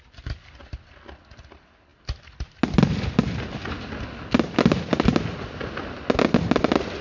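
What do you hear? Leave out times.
Aerial fireworks display.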